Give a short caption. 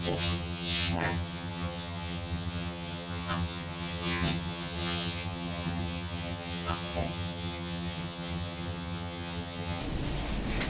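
A whiteboard eraser rubbing across the board in faint strokes as the writing is wiped off.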